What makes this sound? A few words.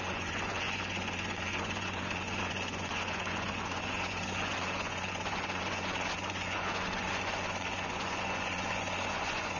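helicopter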